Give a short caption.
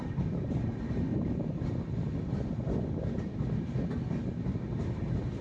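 Indian Railways passenger train running through a station, heard from the coach doorway: a steady low rumble of wheels on rails with faint scattered clicks.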